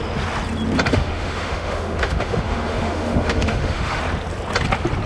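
Dragon boat crew's paddles striking and pulling through the water in unison, a splashy stroke about every second and a quarter, over a steady rush of wind noise on the microphone.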